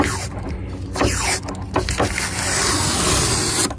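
Green painter's tape being peeled off a fiberglass boat panel: a few quick, sharp rips in the first half.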